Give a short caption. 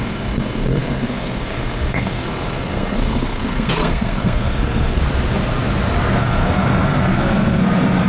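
Room tone through a webcam microphone: a steady hiss.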